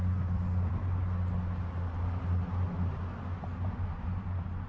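Steady low engine hum, easing off slightly near the end, over light outdoor background noise.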